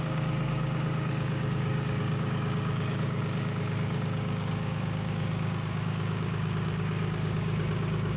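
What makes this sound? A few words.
diesel engine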